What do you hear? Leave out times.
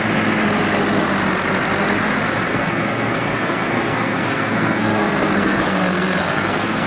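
Tractor engine running steadily while driving a red fodder cutter that chops hand-fed maize stalks for silage: a loud, continuous mechanical din whose engine note dips briefly a few times.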